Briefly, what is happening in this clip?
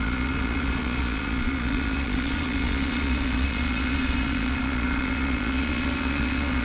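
Scale radio-controlled Bell 429 model helicopter hovering with a steady whine.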